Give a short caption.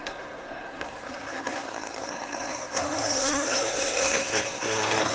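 Wood lathe running.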